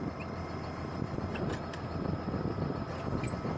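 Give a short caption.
Heavy truck engine running steadily on a grain haul.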